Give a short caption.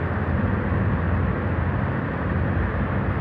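Steady background hum and noise, unchanged throughout, with a low drone underneath.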